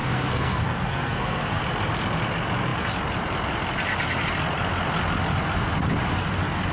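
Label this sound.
vehicle engine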